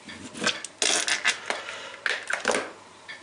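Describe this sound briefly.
Liquid plant-based margarine squeezed from a plastic squeeze bottle into a pan: a handful of short, sputtering spurts and clicks.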